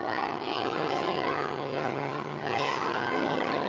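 Many children talking and calling out at once, a steady babble of overlapping young voices with no one voice standing out.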